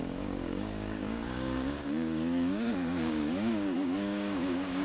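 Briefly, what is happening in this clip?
Motocross bike engine, heard from on the bike, revving up and easing off again and again as the rider works the throttle and gears around a dirt track, with a few brief lulls.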